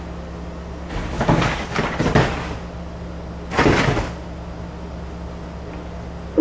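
Rustling and scuffing of movement on a leather couch in three short bursts, then a single sharp click near the end.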